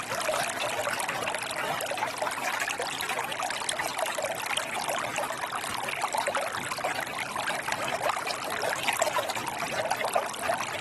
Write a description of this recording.
During low tide, crossing a "baïne" river. The "baïne" (said in french like baheen) is a geographical phenomenon unique to the Aquitaine coast of France. It takes the form of a small pool of water, parallel to the beach, directly connected to the sea. When the tide is receding, they cause a very strong current out to sea, the ground is quicksand. It's strongly dangerous. I crossed it because of residents said me I could because of the hour (very low tide), but I wouldn't do it alone.